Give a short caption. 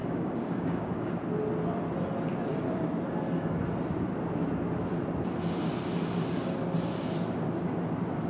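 Hankyu 5100 series electric train standing at a platform, its equipment humming steadily.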